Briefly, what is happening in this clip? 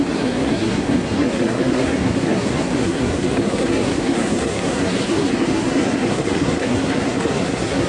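Freight cars of a Union Pacific manifest train rolling steadily past with a continuous rumble and clatter of wheels over the rails.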